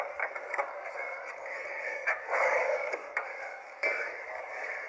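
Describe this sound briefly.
Scattered knocks and scuffs of a climber's hands and shoes on the wall and its plastic holds, and the rope being handled, heard over a steady background noise.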